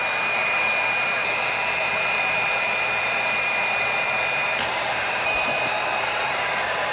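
Electric heat gun running, a steady rush of blown air with a high motor whine, heating the glue that bonds the protection glass to the CRT. A single sharp click about four and a half seconds in.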